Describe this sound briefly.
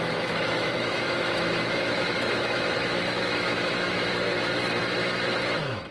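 Countertop blender running steadily at high speed, blending a smoothie with ice.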